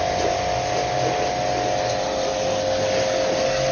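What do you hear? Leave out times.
StarQ ST-25 2100-watt electric pressure washer running steadily. Its motor gives a constant whine under the loud hiss of the water jet as it rinses a motorbike with plain water.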